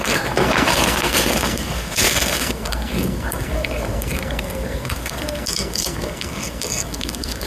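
Zeiss Ikon Taxona camera body being handled as its black covering is pried up and peeled away: scratchy rustling, a louder scrape about two seconds in, then several sharp little clicks, three of them close together a little before the middle of the second half.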